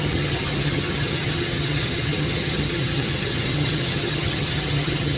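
A hot air balloon's propane burner firing continuously: a loud, steady rushing noise of the flame.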